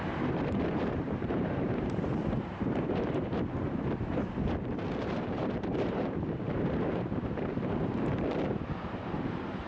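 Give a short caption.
Wind buffeting the camera microphone: a loud, steady rumbling noise that flutters with the gusts.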